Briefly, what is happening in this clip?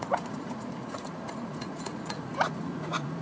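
Red-legged partridges pecking at feed in a bowl.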